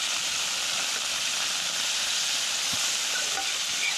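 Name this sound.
frying pan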